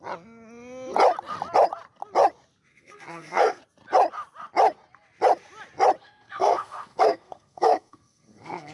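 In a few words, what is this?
dog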